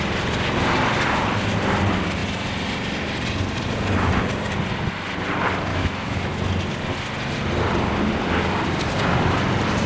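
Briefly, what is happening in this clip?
Oxy-acetylene cutting torch hissing as it cuts through a steel water-tower column.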